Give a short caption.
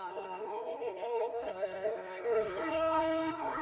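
Indian Railways diesel locomotive's multi-tone air horn blaring in one long continuous blast as the train approaches.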